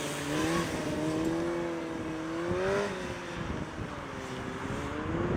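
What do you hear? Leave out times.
Motorcycle engine revving up and down over and over.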